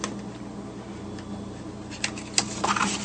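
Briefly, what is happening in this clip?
Hands handling a paper recipe card and ribbon: a few faint taps and rustles, scattered and irregular, over a steady low hum.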